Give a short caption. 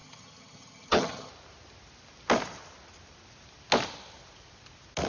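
Axe chopping into a fresh-cut log.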